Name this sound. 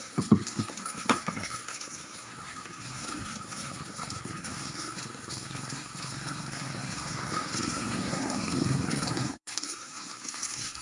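running water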